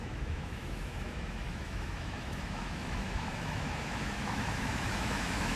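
Road traffic noise from passing cars, with a vehicle drawing closer and growing louder toward the end.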